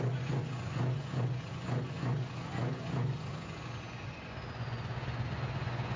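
Scania R620's V8 diesel engine running, its note swelling and dropping about twice a second for the first three seconds, then settling into a steady idle while a thin high whine slowly falls in pitch.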